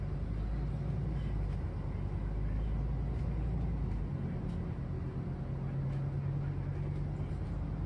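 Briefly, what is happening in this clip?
Scania K360UA articulated bus's diesel engine running under way, heard from inside the rear section among road and rattle noise.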